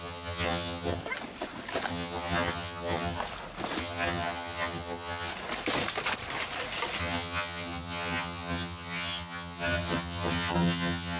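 Logs and branches of a woodpile being pulled aside and shifted: repeated irregular cracks, knocks and rustles of wood, with a heavy wooden thud near the end.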